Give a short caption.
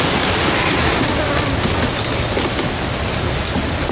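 Hands tying and adjusting the thin strips of a woven stick cage frame: faint, scattered small clicks and rustles over near silence.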